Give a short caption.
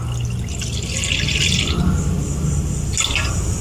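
Milk pouring in a thin stream into a non-stick pan.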